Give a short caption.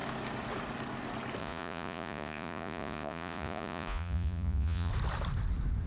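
A small boat's motor running steadily.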